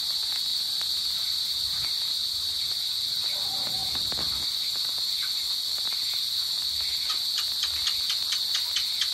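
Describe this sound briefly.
Insect chorus.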